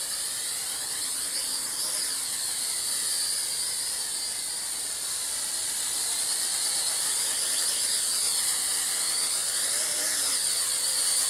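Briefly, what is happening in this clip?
FQ777 Mantis toy quadcopter flying low, its small motors and propellers making a high-pitched whine that rises and falls in pitch as the throttle changes.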